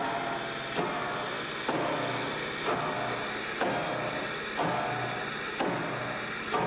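Piano keys struck about once a second, each stroke sounding a cluster of notes that rings and fades before the next, with the pitches shifting from stroke to stroke.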